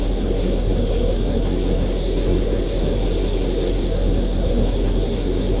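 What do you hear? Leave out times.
DeVilbiss gravity-feed spray gun hissing as it sprays primer.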